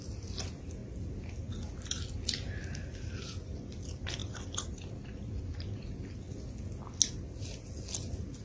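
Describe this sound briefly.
Someone chewing raw beef: scattered short mouth clicks and smacks over a low steady background noise.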